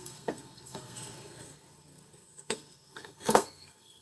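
Sharp metallic knocks and taps of hand tools working the aluminium side cover of an e-rickshaw hub motor, about seven in all and irregularly spaced, the loudest about three and a half seconds in with a brief ring. A low hum fades out about halfway through.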